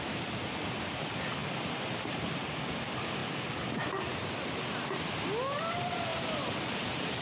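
A steady rushing outdoor noise with a few short animal calls over it: a brief sharp call about three and a half seconds in, and a longer call that rises and falls in pitch about five and a half seconds in.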